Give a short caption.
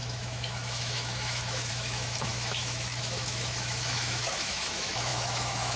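Turkey meatballs sizzling faintly in hot oil in a skillet as they are set in one at a time, with a few light taps.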